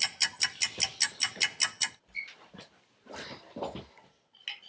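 A rapid, regular run of clicks, about six a second, that stops about one and a half seconds in, followed by a few faint scattered sounds.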